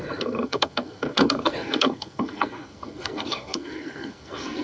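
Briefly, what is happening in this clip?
Plastic clicks and rustling from hands working a sensor cable and its connector into the plastic transmitter box of a Davis Vantage Pro 2 weather station sensor suite. A handful of sharp clicks.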